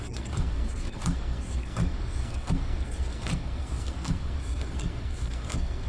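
Pokémon trading cards slid one at a time from the front of a hand-held pack stack to the back, making faint regular clicks about every three-quarters of a second.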